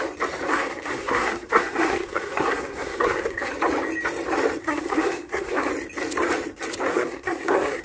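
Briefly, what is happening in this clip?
Hand-milking a cow.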